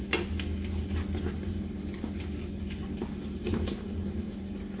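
Yellow plastic spatula stirring and pressing softened tomato and onion in a frying pan: scattered light taps and soft wet scrapes against the pan, over a steady low hum.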